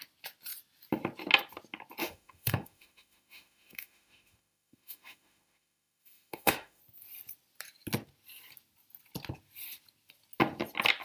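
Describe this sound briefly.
A deck of tarot cards being shuffled and handled over a wooden table: irregular soft card slaps, riffles and taps.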